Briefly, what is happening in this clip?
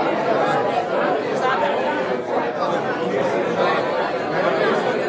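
A roomful of people chatting at once: a steady hum of overlapping conversation, no single voice standing out.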